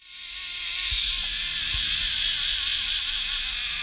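Zipline trolley's pulleys rolling down the steel cable: a loud whirring hiss that builds over the first second and then holds steady. A couple of knocks come near the end.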